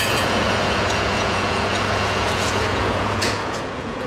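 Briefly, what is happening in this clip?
Metal lathe running as it turns (skims) a brake disc: a steady motor hum with a high ringing whine from the cutting tool on the disc face.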